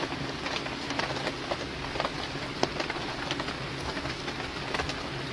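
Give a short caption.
Steady rain patter: an even hiss sprinkled with many small ticks of drops.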